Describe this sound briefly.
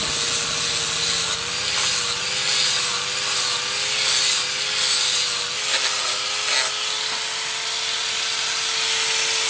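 Angle grinder with an abrasive disc grinding and polishing a steel machete blade.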